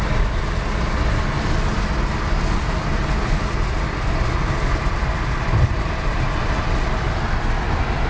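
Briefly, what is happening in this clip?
Cabin noise of an electric-converted 1978 Porsche Carrera, driven by two WarP 9 motors, cruising at about 75 mph in fourth gear.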